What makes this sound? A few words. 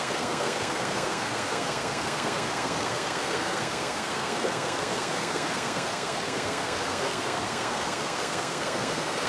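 stream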